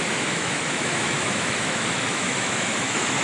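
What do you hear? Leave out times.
Small rocky stream running and splashing down between boulders.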